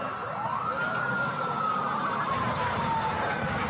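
A siren rises quickly in pitch, then falls slowly, over a steady low rumble.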